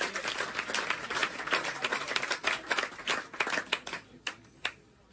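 Audience applause: dense clapping that thins out about three and a half seconds in, leaving a few last scattered claps before it dies away.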